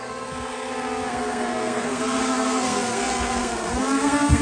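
DJI Mavic 2 quadcopter's propellers humming as it hovers in carrying a tethered bottle, growing louder as it nears. About three and a half seconds in, the pitch dips and then rises a little as it sets the load down. A couple of low thuds come near the end.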